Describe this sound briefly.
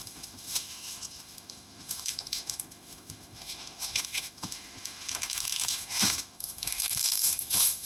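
Clear slime packed with blue and purple beads being stretched and squished by hand.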